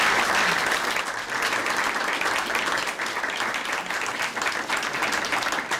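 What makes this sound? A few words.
applause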